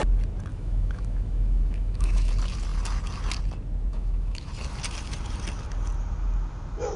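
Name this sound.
sewing machine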